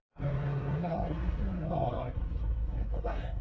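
Steady engine and road rumble inside a moving vehicle's cabin, with a few short voiced calls rising and falling over it about one, two and three seconds in. A brief dropout comes at a cut just after the start.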